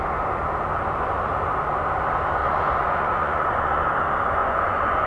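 Boeing 767's twin jet engines running as the airliner rolls along the runway after landing, a steady, even roar.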